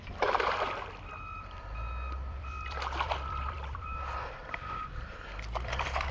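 Baitcasting reel's drag buzzing in short, broken spurts as a hooked smallmouth bass pulls line. Water splashes near the end as the fish thrashes at the surface.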